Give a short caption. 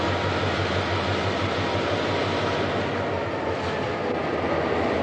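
EMD F-unit diesel locomotive engine running steadily.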